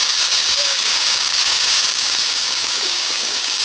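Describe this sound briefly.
Spice paste sizzling steadily in hot oil in a steel wok as it is stirred with a wooden spatula.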